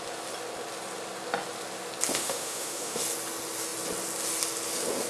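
Julienned carrots and sliced red onion sizzling in oil in a stainless steel frying pan while a spatula stirs them. The sizzle steps up about two seconds in, with a few light scrapes of the spatula on the pan.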